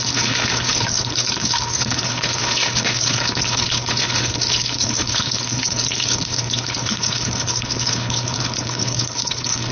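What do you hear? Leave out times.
Oil sizzling and crackling in a cast-iron Dutch oven as spices fry.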